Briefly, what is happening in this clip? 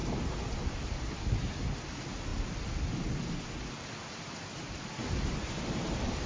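Thunder rumbling over a steady hiss of rain, in waves that swell and fade.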